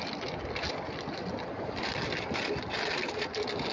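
Wind rushing on the microphone, with scattered sharp crackles and rustles that grow thicker over the second half.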